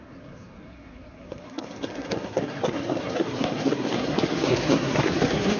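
Hoofbeats of harness-racing trotters pulling sulkies on a dirt track: a rapid patter of hoof strikes that starts about one and a half seconds in and grows louder as the horses trot past close by.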